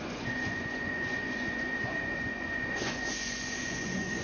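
Door-closing warning on a Stockholm Metro C15 train standing at the platform: a steady high beep held for about four seconds. A hiss of air starts about three seconds in, and the doors knock shut near the end, over the train's steady hum.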